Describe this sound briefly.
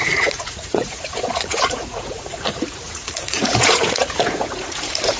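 Water trickling and splashing.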